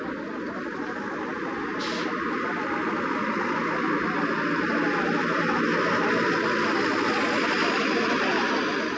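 A steady rushing noise, with a short high click about one and a half seconds in. It swells to its loudest about seven and a half seconds in, then fades.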